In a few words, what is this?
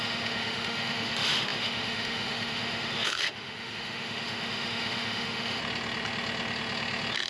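power drill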